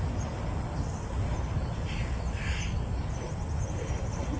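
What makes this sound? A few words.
outdoor ambience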